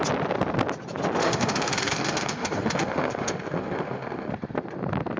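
P-51D Mustang's Packard Merlin V-12 engine running roughly during start-up, firing in uneven pops that quicken and grow louder for a couple of seconds before turning ragged again.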